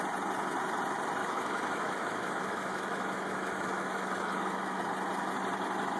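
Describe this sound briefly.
Rear-mounted engine of an Orion V transit bus idling steadily, heard close to its engine-compartment grille, with the beginnings of a "death tick": a sign that the engine is on its last legs.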